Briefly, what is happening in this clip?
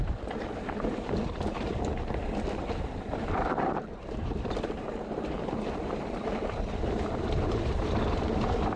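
Mountain bike riding a dirt trail, heard through a GoPro's microphone: wind buffeting the mic over the rolling noise of the tyres, with scattered knocks from the rough ground.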